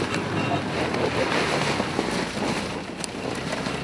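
Pickup truck engine running steadily under load as the truck creeps through deep snow, with a rushing crunch of tyres churning the snow that swells and is loudest in the middle.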